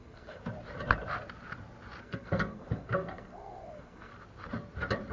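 Spotted dove giving soft, low cooing notes, mixed with several sharp clicks and knocks from the bird shifting about in its wire cage.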